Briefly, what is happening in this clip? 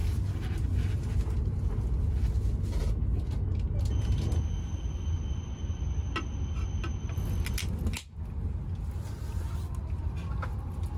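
Steady low rumble of a Hokuriku Shinkansen bullet train running, heard from inside the passenger cabin.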